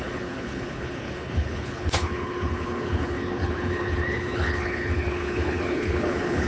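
Steel roller coaster train rolling along its tubular track, a steady rumble that grows a little louder as the cars pass close by near the end. A sharp click about two seconds in is followed by a steady hum. The ride sounds smooth.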